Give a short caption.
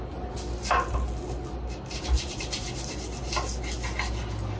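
Knife sawing and scraping through the crust of a baked onion tart in a cast-iron pan, with a few sharp knocks of the blade against the pan scattered through.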